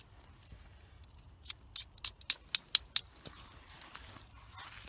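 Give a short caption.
Sharp clicks as tent stakes and guy lines are pulled and gathered while an ultralight tent is taken down.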